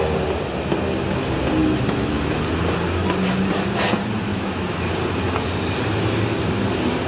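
Steady low mechanical hum over a busy background din, with a few sharp clicks a little past three and a half and four seconds in.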